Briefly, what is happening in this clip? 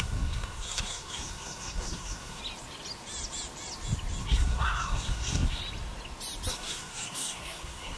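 Outdoor ambience of wild birds chirping.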